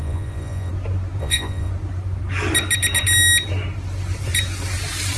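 Visonic PowerMax Express alarm panel keypad beeping as its buttons are pressed. There is a single short beep, a quick run of beeps ending in a longer tone near the middle, then more short beeps near the end.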